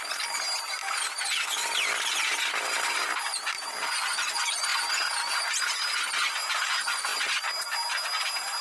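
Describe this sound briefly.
Styrofoam being scraped and raked, a continuous high-pitched scratching squeal with several steady high tones running through it.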